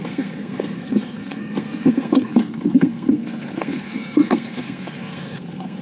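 An angler's handling and movement noises: irregular light knocks, clicks and rustles as a bamboo fishing pole is handled and sandalled feet shift on a grassy, stony bank. The sharpest knocks come a little before three seconds in and around four seconds in.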